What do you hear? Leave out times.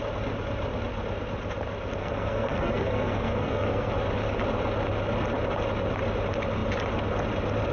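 Small car's engine idling steadily, with a few faint clicks and knocks.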